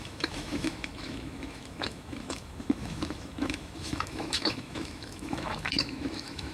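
Close-miked chewing gum: irregular wet smacks and small clicks of a mouth working the gum.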